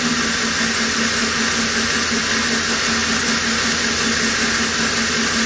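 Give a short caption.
Vertical band sawmill running with a steady, pulsing machine hum.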